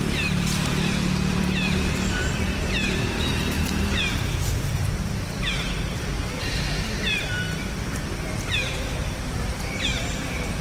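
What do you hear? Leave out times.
An animal calling over and over.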